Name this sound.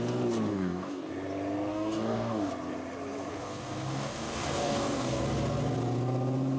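car engine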